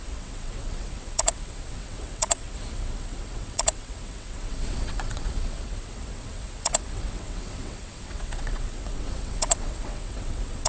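About six sharp clicks from a computer mouse and keyboard, spaced a second or more apart, several of them heard as quick double clicks, over a faint low room hum.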